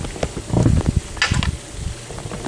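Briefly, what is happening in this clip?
Camcorder handling noise: irregular knocks, rubs and clicks as the camera is carried and swung about.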